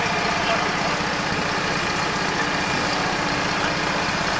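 An engine running steadily at idle, with an even low throb.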